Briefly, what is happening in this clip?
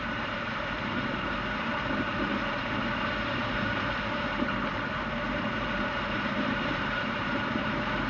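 Wind rushing over a camera mounted on a hang glider's wing in flight: a steady rush with a few faint constant whistling tones running through it.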